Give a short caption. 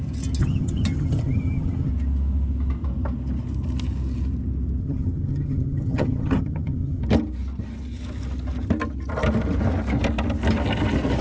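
Hydraulic excavator's diesel engine running steadily under load while its bucket digs a trench.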